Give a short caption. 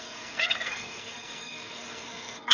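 FURminator deshedding brush scraping through an Australian Shepherd's thick double coat in steady strokes.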